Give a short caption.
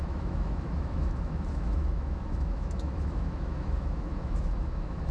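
Steady low rumble of engine and road noise inside the cabin of a moving car.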